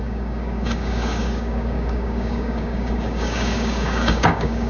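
Cardboard pizza box being handled: two short rustles of the box and its paper, then a sharp knock from the box about four seconds in, over a steady low hum.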